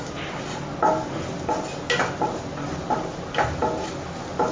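Wooden spatula tapping and scraping against a nonstick frying pan while raisins are stirred in ghee: light, irregular ticks with a short ring, about two a second.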